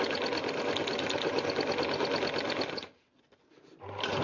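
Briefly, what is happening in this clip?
Sewing machine doing free machine embroidery through paper, stitching under a darning foot. It starts with a few short stop-start bursts.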